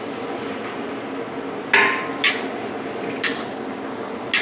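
A metal spatula clanking against a large wok four times while stir-frying, the first knock the loudest and ringing briefly, over a steady hiss.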